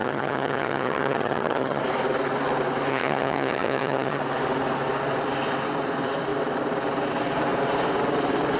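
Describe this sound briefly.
Helicopter flying low overhead, its rotor and engine running steadily.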